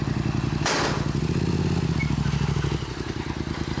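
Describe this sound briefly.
Yamaha FZ-07's parallel-twin engine, fitted with an aftermarket Yoshimura exhaust, running at low speed as the motorcycle rides up onto a trailer.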